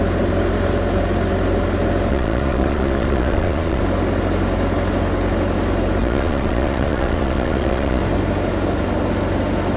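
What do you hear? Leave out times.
Diesel engine of a compact track loader running steadily under load, driving the hydraulics of a tree spade that lifts a grass tree with its root ball.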